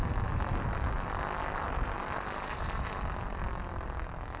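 Four Firefox stunt kites (3.3 m wingspan) roaring as they sweep through the air: a loud, steady rushing from their sails, easing slightly near the end. Wind rumbles on the microphone underneath.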